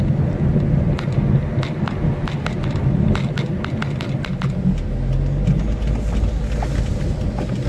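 Car engine and road rumble heard inside the cabin while driving at low city speed. From about a second in to about five seconds in there is a run of light, sharp clicks, a few per second.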